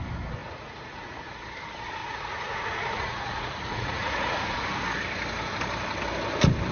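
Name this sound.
truck engine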